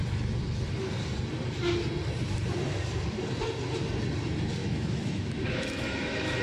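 Freight train of tank cars rolling past close by: a steady rumble of steel wheels on rail. About five and a half seconds in, a steady high pitched tone joins the rumble.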